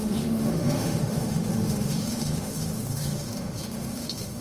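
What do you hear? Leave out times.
Water sprinkling from the rose of a plastic watering can onto potted soil and leaves, splashing on wet concrete.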